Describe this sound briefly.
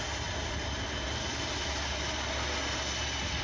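ATR 42-600 turboprop's engines and propellers running at ground idle: a steady drone and hum.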